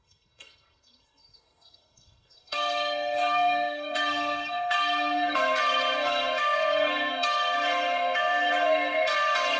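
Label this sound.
church bell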